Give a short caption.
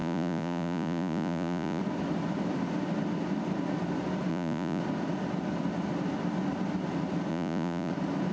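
A loud, steady mechanical hum that stays the same throughout, with no separate impacts or voices.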